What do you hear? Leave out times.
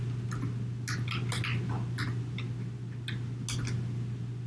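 Computer keyboard keys clicking in irregular, short runs of typing, over a steady low electrical hum.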